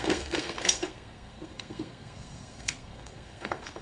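Small decorative pebbles clicking and rattling against each other as they are handled, busiest in about the first second, then a few scattered light clicks.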